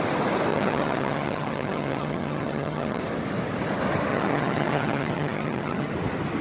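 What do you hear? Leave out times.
Ocean surf breaking and washing up a sandy beach: a steady rush of waves that swells and eases a little.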